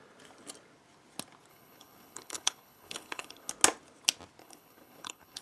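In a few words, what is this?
handcuff lock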